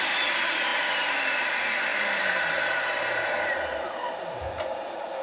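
VEVOR 3 kW milling spindle, driven by its frequency inverter, braking to a stop over about five seconds: its whine falls steadily in pitch as the running noise fades. A sharp click comes about four seconds in, and a fainter one a second later.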